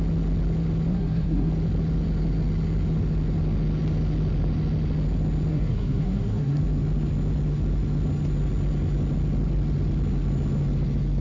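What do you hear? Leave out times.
Steady cabin noise inside a passenger jet during its landing approach and touchdown, with a low engine hum that slowly falls in pitch.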